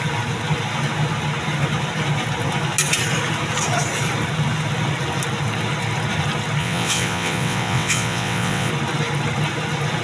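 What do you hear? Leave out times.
A metal spatula stirring a simmering gravy in an iron kadai, with scattered clicks and scrapes against the pan. Underneath runs a steady low hum.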